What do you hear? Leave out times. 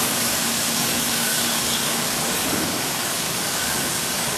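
Automated bottle filling and capping line running.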